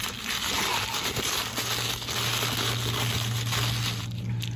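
Tissue paper rustling and crinkling as hands unfold and pull it open, with a low steady hum underneath for a few seconds.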